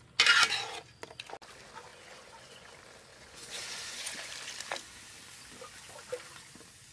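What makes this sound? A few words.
cooking pot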